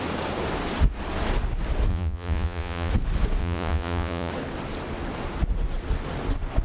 Noordelijk havenhoofd, Den Haag, Niederlande - Scheveningen waves